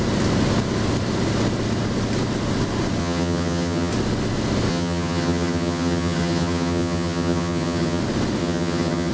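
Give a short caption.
Antonov An-2 in flight, heard from inside the cabin: its nine-cylinder radial engine drones loud and steady, with no change in pitch.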